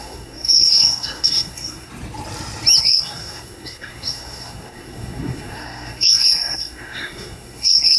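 Gouldian finch calling in four short bursts of high chirps, a couple of seconds apart. The keeper takes the calls for the hen scolding her mate from inside the nest box.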